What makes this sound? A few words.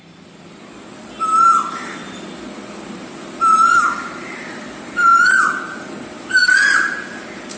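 bird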